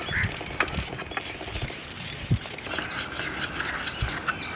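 Curved billhook (aruval) blade being scraped against a sharpening block to whet its edge: irregular scraping strokes, denser in the second half, with a few light knocks.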